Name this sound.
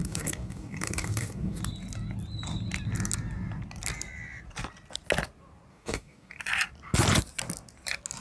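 paper wrapper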